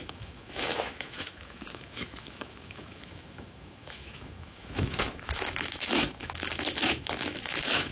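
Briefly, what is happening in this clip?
Glossy slime squeezed and kneaded by hand, giving sharp sticky clicks and pops.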